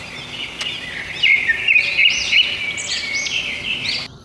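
Birds chirping and singing: a quick run of short, high, rising and falling calls that cuts off abruptly near the end.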